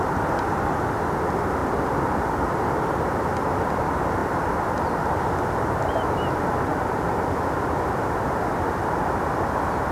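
Steady rushing roar of wingbeats from an enormous flock of Baikal teal flying overhead.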